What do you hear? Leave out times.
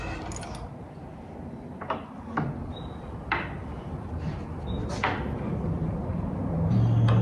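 Hand screwdriver taking off drawer knobs and pulls.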